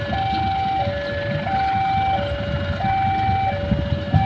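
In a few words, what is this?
crossing alarm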